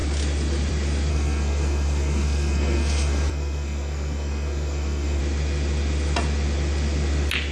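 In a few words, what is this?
snooker balls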